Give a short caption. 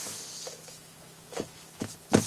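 Wooden spoon stirring and scraping sticky pizza dough in a stainless steel mixing bowl, with irregular knocks of the spoon against the bowl.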